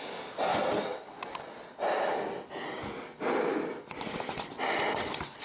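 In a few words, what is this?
breathing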